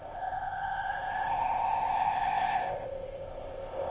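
The three-chime whistle of LNER A4 Pacific 60007 Sir Nigel Gresley blowing a long chord of several notes together. It sags a little in pitch and loudness about three seconds in, then sounds strongly again near the end.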